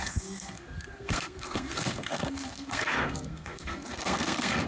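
Packing tape on a cardboard box being slit and pried open with a screwdriver: scattered sharp ticks and scrapes, with a longer rasp of tearing tape about three seconds in and another near the end.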